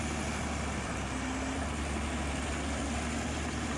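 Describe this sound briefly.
Heavy construction machinery's diesel engine running steadily at a low pitch.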